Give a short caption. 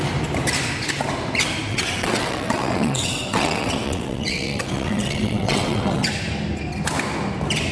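Doubles badminton rally.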